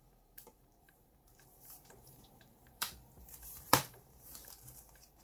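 Clear plastic cash-envelope binders being handled: light taps and clicks as a binder is picked up from the row and set down on the table, with two sharper clicks about two and a half and three and a half seconds in.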